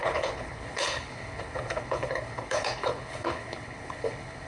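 Irregular, sharp plastic clicks and knocks from hands working on the upturned underside of a Xiaomi robot vacuum mop during a battery swap, the loudest about a second in.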